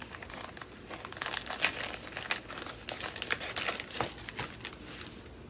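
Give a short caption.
Packaging crinkling as an item is unwrapped by hand.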